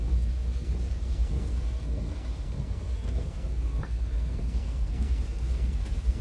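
Steady low rumble of a car heard from inside its cabin, with heavy rain beating on the car.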